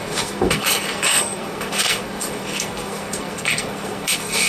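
Small parts of a PCP air rifle being handled by hand during disassembly: a few scattered light clicks and clinks.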